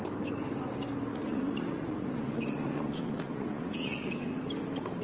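Tennis ball bouncing and being struck by rackets on a hard court: short sharp hits as a serve is made and the rally goes on, over a steady low background hum.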